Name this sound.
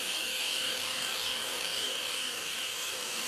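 air blower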